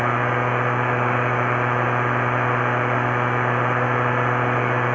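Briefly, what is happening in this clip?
Small motor-driven plastic fan spinning inside a homemade cardboard air cooler: a steady low hum with an even rush of air over it.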